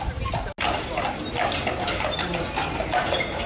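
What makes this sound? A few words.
horse hooves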